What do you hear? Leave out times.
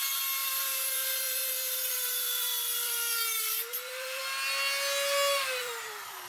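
Handheld rotary tool running with a steady high whine.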